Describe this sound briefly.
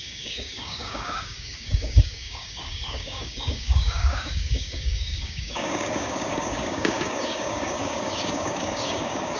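Knocks and clatter at an outdoor wood-burning stove's firebox.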